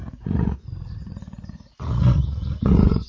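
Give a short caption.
Leopard roaring: a series of rough, rasping calls.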